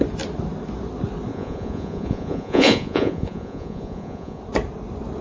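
Snap-ring pliers working a snap ring on the shaft of a hydraulic leveling-jack pump motor: a few small, sharp metallic clicks. The loudest click comes about two and a half seconds in, with a second one just after it.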